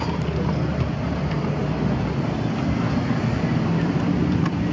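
Steady road traffic noise with a vehicle engine running close by, getting a little louder toward the end. A few faint clicks sound over it.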